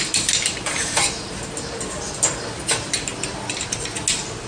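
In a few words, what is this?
metal tool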